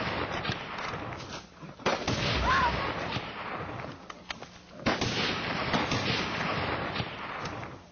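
Rifle shots fired at a charging lion: sudden loud bangs about two and five seconds in, over a loud continuous rushing noise.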